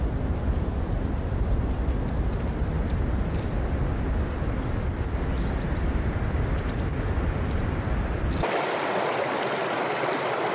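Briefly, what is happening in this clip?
Short, high bird chirps over a low outdoor rumble.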